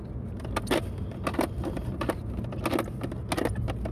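Irregular sharp plastic clicks and knocks from the swinging handle of a plastic ice chest being worked up and down, over the steady low rumble of a moving car.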